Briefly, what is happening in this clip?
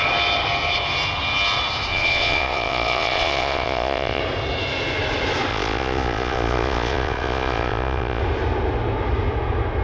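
Boeing 717's Rolls-Royce BR715 jet engines running.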